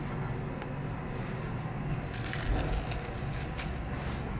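Banana leaves rustling and crinkling as they are handled and folded into a container, with a cluster of light crackles and taps in the middle.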